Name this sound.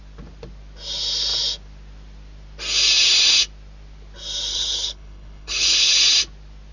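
barn owl chick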